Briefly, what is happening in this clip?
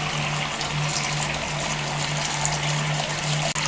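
Small fountain jets spraying and splashing steadily into a shallow stone pool, with a steady low hum underneath.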